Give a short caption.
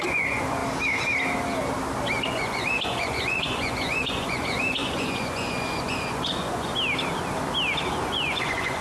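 Northern mockingbird singing: quick runs of short, repeated chirps, each phrase repeated several times before the bird switches to a new one.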